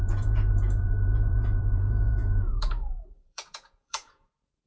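An electric motor hums steadily with a low drone and a thin high whine, then switches off about two and a half seconds in, its whine falling in pitch as it spins down. A few sharp clicks follow near the end.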